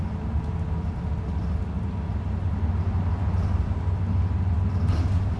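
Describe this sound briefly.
Steady low rumble of a city bus's engine and running gear heard from inside the passenger cabin, with a faint steady whine and a couple of faint clicks.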